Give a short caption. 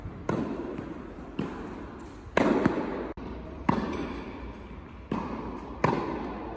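Tennis balls struck by rackets and bouncing on an indoor hard court in a rally.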